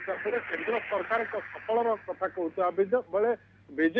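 Speech only: a man reporting in Odia over a telephone line, his voice thin and radio-like, with hiss under it for the first two seconds.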